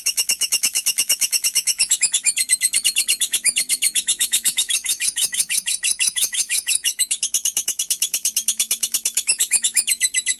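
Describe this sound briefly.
Lovebird ngekek.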